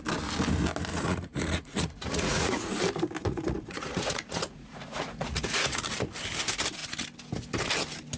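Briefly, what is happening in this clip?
Cardboard box, foam packing blocks and a plastic bag being handled during unboxing: a steady run of scraping, crinkling and rustling with many short knocks and crackles.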